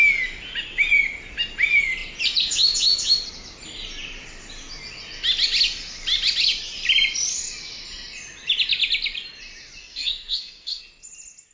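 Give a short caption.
Birdsong.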